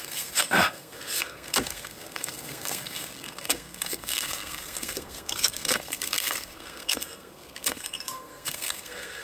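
A thin-bladed Rinaldi axe chopping into the end of a birch log to split it: a series of sharp, dry wooden chops at uneven intervals, roughly one every second or two. The birch splits stringy, and a long slab of it comes away.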